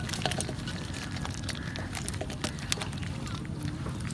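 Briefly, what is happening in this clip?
Freshly caught live fish, snakeheads and climbing perch, wriggling and flapping in a wet metal basin, giving irregular wet slaps, drips and small clicks against the metal.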